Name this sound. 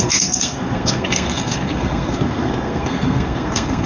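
shrimp peeling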